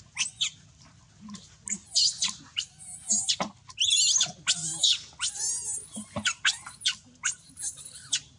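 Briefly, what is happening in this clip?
Young macaque monkeys giving many short, high-pitched squeals and screeches, some rising and falling in pitch.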